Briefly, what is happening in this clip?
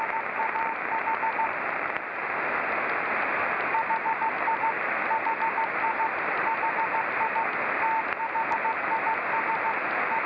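Morse code (CW) beacon from the VO-52 amateur radio satellite's Dutch transponder, heard through a Yaesu FT-817 receiver: a single steady-pitched beeping tone keyed in dots and dashes over the receiver's hiss.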